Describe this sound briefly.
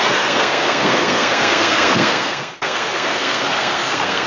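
Shallow surf washing over sand at the water's edge, a steady hiss.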